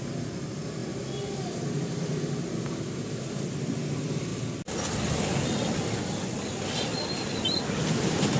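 Street traffic noise: a steady din of passing vehicles. It cuts off briefly about halfway through, comes back louder, and has a few short high-pitched squeals near the end.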